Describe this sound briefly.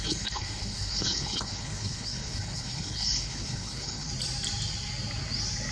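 Background ambience.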